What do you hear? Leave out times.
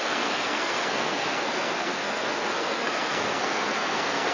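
Mountain stream rushing over boulders and small cascades: a steady, unbroken rush of white water.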